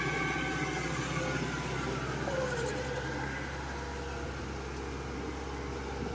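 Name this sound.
combine harvester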